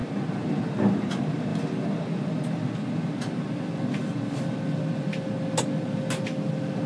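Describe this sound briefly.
Stockholm metro C20 train running along the track, heard from on board: a steady rumble with scattered sharp clicks and knocks from the wheels and running gear.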